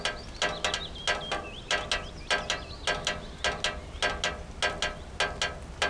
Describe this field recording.
drops falling from a leaky, damaged, rusted drainpipe, twisting a nice dynamic solo on the drainpipe base. Buddy Rich would be impressed. fresh, sunny atmosphere after heavy rain.